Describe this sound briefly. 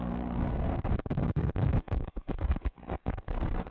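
Electric motors of a Beta85X FPV whoop drone in flight: a steady, layered motor hum whose pitch shifts and glides with throttle.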